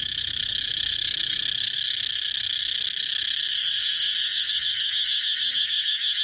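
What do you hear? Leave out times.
A chorus of periodical cicadas buzzing.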